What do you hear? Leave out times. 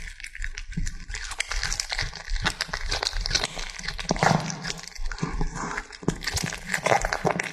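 Cat chewing and biting into raw tomahawk steak: wet, irregular crunching and tearing of meat.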